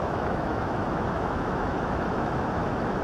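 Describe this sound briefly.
Water of the Bow River rushing over its falls and rapids: a steady, unbroken rushing noise.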